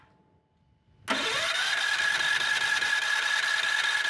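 Electric starter of a MultiPro Expert gasoline generator cranking its engine, with the choke on for a cold start. It starts about a second in, rises briefly in pitch and then holds a steady whine for about three seconds before cutting off abruptly.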